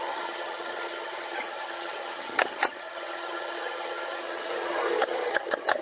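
Pneumatic staple gun shooting staples through cloth into a plywood sofa frame: two sharp shots about halfway through, then a quick run of about seven near the end, over a steady mechanical hum.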